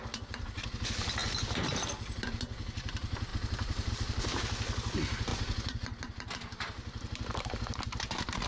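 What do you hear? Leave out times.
Kawasaki dirt bike engine running steadily as the bike is ridden along.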